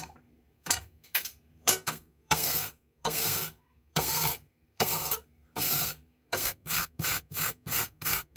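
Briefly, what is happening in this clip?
Hand wire brush scrubbing rust off an old pair of scissors, metal bristles rasping on the steel blade and handle. A few slower, separate strokes come first.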